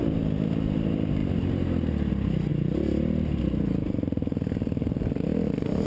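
Motocross dirt bike engine heard close from the rider's helmet, revving up and down with the throttle over a rough dirt track. Its pitch falls to a lower, pulsing note through a corner about three and a half seconds in, then climbs again near the end.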